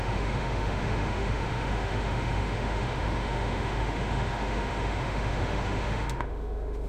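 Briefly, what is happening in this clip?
Kia Sportage engine idling steadily, heard from inside the cabin.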